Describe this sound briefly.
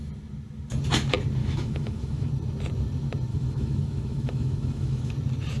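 Natural-gas water heater burner lighting.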